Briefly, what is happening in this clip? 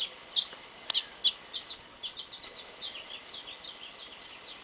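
Hummingbird chirping.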